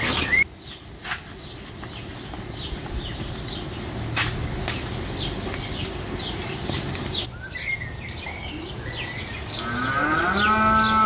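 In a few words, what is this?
cow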